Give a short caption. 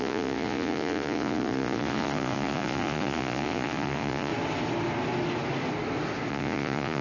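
A field of 305 winged sprint cars with 305-cubic-inch V8 engines running together around the track. The loud engine noise is continuous, and its pitch rises and falls as cars pass.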